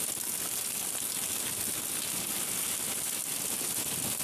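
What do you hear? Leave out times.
Open fire burning at the base of two 275-gallon plastic totes: a steady rush with dense crackling and popping that grows louder as the flames build.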